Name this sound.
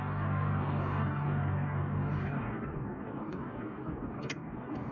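car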